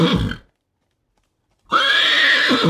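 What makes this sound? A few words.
horse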